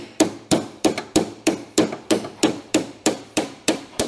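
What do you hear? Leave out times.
Hammer blows driving out the pin that joins the hydraulic cylinder rod to the sharpening stone on a John Deere 6000-series forage harvester.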